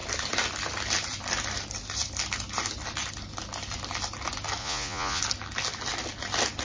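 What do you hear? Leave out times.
A plastic snack wrapper crinkling and crackling steadily as it is worked open by hand.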